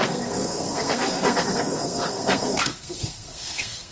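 Handheld butane torch flame hissing steadily as it is played over wet acrylic pour paint to bring up cells, shut off about three seconds in.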